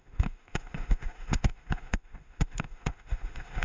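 Irregular sharp knocks and clinks, about three a second, from the gear on a moving dog's back: the harness-mounted camera and the dog's metal chain collar rattling with each step.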